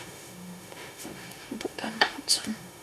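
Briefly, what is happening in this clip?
Plastic pieces of a ball-and-stick molecular model kit clicking as bond sticks are pushed into atom balls.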